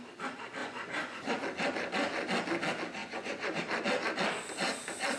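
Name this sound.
hand file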